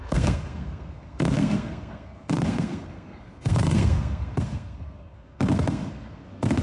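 Aerial firework shells bursting in a steady sequence: about one loud bang a second, seven in all, each trailing off in a fading rumble. A few land as quick clusters of two or three bangs.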